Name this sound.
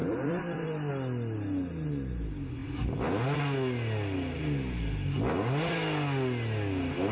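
car engine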